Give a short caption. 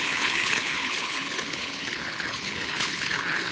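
Battery-powered toy trains running on plastic track: a steady small-motor whir with wheel clatter, growing louder several times as a train passes close.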